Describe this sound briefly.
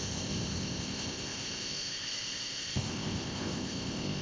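Jet engine running steadily: a loud rushing blast with a high, slightly wavering turbine whine over it, and a low rumble that swells and drops several times.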